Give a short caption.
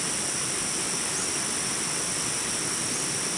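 Steady insect chorus: an unbroken high-pitched shrill at two pitches that holds at the same level throughout.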